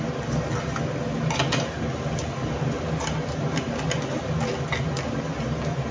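Plastic spatula scraping and tapping against a steel pan while spices are stirred and roasted in oil, giving irregular clicks over a steady low hum.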